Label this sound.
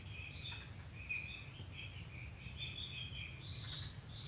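insects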